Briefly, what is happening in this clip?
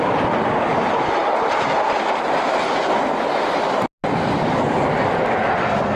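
InterCity 125 high-speed train passing at speed.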